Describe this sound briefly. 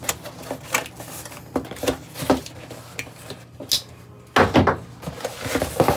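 Unboxing handling noise: cardboard, foam and plastic packaging rustling and crinkling with scattered knocks and taps as a foam speaker grille is unpacked.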